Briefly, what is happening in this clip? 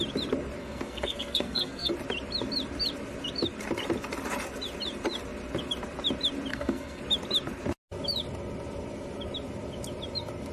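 A group of one-week-old White Leghorn chicks peeping, short high chirps coming in quick clusters, with a few sharp clicks among them.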